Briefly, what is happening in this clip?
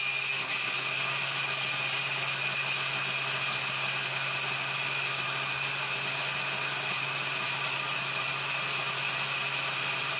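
Oster glass-jar countertop blender running steadily, pureeing roasted chiles, tomato and liquid into a smooth salsa.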